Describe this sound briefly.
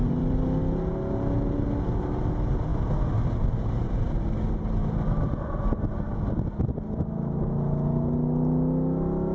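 Chevrolet Corvette C5 Z06's LS6 V8, heard from inside the cabin while driven hard on a track. It climbs in pitch under acceleration and drops back at shifts and braking several times, over wind and tyre noise.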